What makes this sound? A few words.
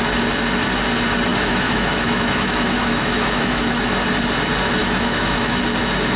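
milling machine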